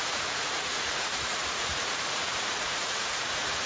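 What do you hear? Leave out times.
Partly frozen waterfall pouring over a ledge: a steady, even rush of falling water.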